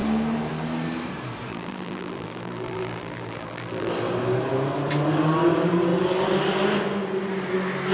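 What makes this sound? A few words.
car engine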